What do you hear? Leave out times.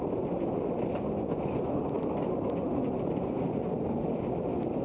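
Narrow-gauge railway wagon rolling along the track: a steady, loud rumble of wheels on rails, with a few sharp clicks.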